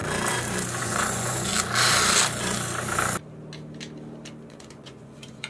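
Spindle sander running with a steady motor hum while a plastic dust-shoe insert is sanded against the drum, a loud rasping noise that cuts off abruptly about three seconds in. A faint hum and a few light plastic clicks follow.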